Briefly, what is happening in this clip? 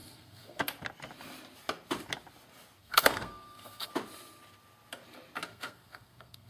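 Scattered clicks and metallic clinks of a hand tool working a hose clamp on the power steering reservoir hose.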